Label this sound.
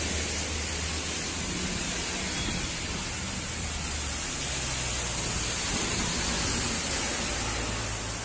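rain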